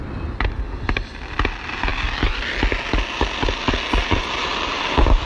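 Aerial firework shells bursting in a quick, irregular series of sharp bangs over a steady crackle, with the loudest bang about five seconds in.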